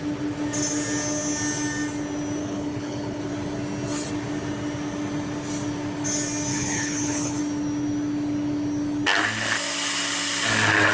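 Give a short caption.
Home-made CNC mill's multicopter-motor spindle running with a steady high whine while a small end mill cuts metal plate.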